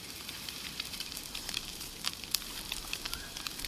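Butter and fish juices still sizzling in a hot frying pan on a portable gas stove: a steady hiss with scattered little crackling pops.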